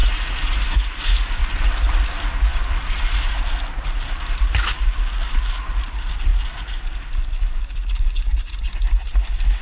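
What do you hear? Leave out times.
Heavy wind buffeting on the microphone and tyre noise on a loose dirt trail during a fast downhill mountain-bike descent, with the bike rattling and knocking over bumps.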